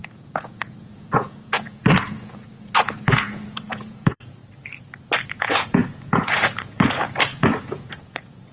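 Basketball dribbled on a paved driveway: irregular sharp bounces, sparse at first and then quicker and denser for a few seconds before the shot.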